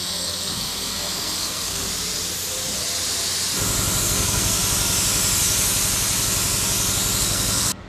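Gravity-feed paint spray gun hissing steadily as it sprays paint onto a boat hull. A steady low motor hum joins about three and a half seconds in, and both cut off suddenly near the end.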